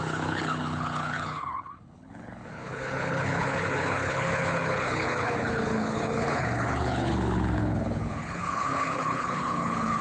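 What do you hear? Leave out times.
Classic American cars doing burnouts: engines revved hard, pitch rising and falling, over a continuous squeal of spinning tyres.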